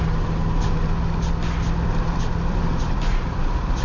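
Duramax turbodiesel V8 pulling under boost, heard from inside the cab. The engine note drops about three seconds in as it eases off. A few sharp ticks are scattered over it.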